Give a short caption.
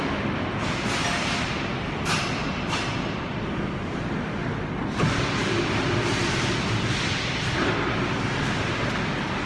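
Rebar rib-peeling and thread rolling machine running, its rolling head turning to peel the ribs and roll a parallel thread onto a rebar end.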